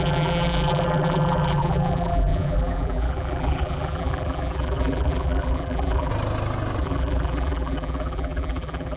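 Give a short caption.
Kubota MU4501 tractor's four-cylinder diesel engine running hard under load while pulling a harrow.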